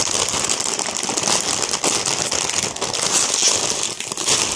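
Lay's crisp packet crinkling continuously as a hand rummages inside it for a crisp.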